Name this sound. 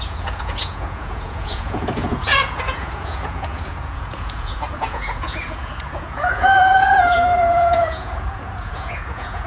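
rooster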